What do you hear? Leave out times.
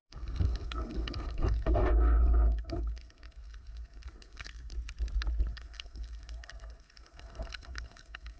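Water sloshing and gurgling against a waterproof camera as a spearfisher swims and dives, over a steady low rumble.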